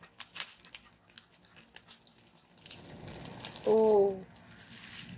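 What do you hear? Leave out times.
Cooked crab being pulled apart by hand in plastic gloves: sparse small cracks of shell and crinkles of the gloves.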